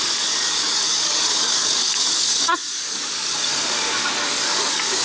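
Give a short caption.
Cicadas buzzing in a steady, high-pitched drone, with a few light clicks.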